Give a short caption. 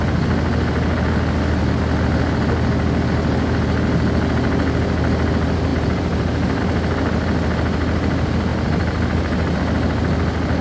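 Cummins ISC diesel engine of a 1999 NovaBus RTS transit bus, heard from inside the bus, running at a steady speed with a constant low drone.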